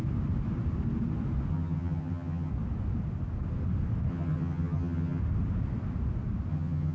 evil wind
Wind sound recorded through a small hole in a window from the eighth floor.
Recorded with a Zoom H6 recorder and a Rode NTG-2 microphone
wind, ambience, evil